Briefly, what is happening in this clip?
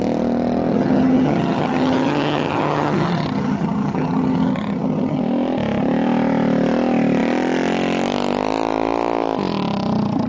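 Minibike engine revving as the bike is ridden hard across a dirt track. The pitch climbs and drops with the throttle several times.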